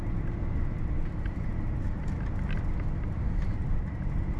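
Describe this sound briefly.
Volvo FH 540 truck on the move, heard from inside the cab: the steady low rumble of its 13-litre six-cylinder diesel and road noise while cruising.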